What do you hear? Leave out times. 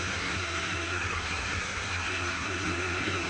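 Sport motorcycle riding at highway speed with heavy wind rush on the microphone.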